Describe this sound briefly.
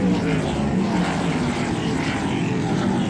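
Modified race cars' engines running around the short track, their pitch rising and falling as they accelerate and lift, loud throughout.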